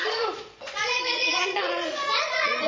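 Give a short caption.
A group of boys shouting and cheering excitedly, many voices overlapping.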